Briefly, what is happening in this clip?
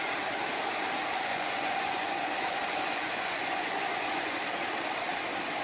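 Large horizontal band sawmill running, its band blade sawing lengthwise through a big log: a steady noise of the blade in the wood over the hum of the machine.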